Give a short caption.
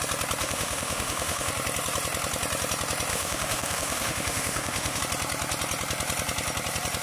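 Single-cylinder diesel engine of a Kubota two-wheel walking tractor running steadily under load as it pulls a disc plough through the soil.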